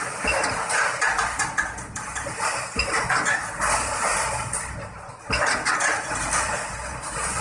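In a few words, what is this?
clatter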